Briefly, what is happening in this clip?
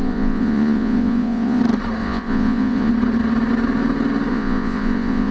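Tyre and road noise of a moving car, picked up inside its front wheel well: a loud, steady drone that eases off and comes back several times.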